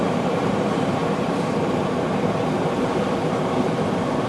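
Steady hum and hiss of a vehicle moving at low speed, with no distinct knocks or other events.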